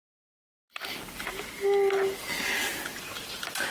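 Dead silence for about a second at an edit, then quiet room sound with a few clicks from the camera being handled, and a short steady tone lasting about half a second a second later.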